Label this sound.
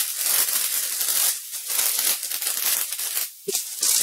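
card pack wrapper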